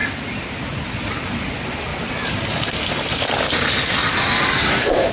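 Water from a homemade mini DC-motor pump splashing and trickling back into a plastic bucket. A single knock about four and a half seconds in.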